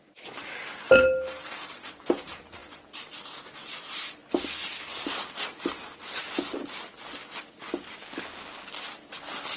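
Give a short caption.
Paper towel rustling and crinkling as hands press it down on drained cappellini in a stainless steel tray to blot off the water, with many small knocks and clicks against the tray.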